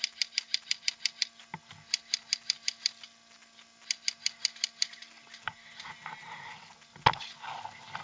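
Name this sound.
airsoft gun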